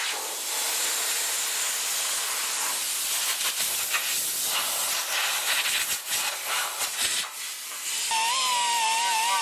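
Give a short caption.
Compressed-air blow gun hissing in long blasts, blowing sanding dust off a bumper reinforcement.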